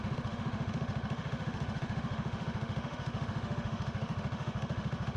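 Coleman CT200EX minibike's small single-cylinder engine idling steadily with a fast, even putter, breathing through a homemade Flowmaster-style muffler.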